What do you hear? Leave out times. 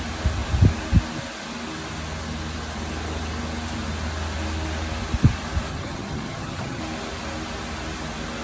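A steady low mechanical hum.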